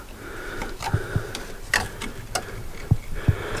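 A long steel screwdriver levering a rusted front brake caliper off its disc: several sharp metallic clicks and knocks at irregular intervals as the caliper is pried outward and starts to come free.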